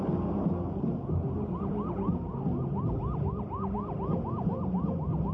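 Emergency-vehicle siren in a fast yelp, a rising-and-falling wail about four times a second, starting about one and a half seconds in, over a steady low drone.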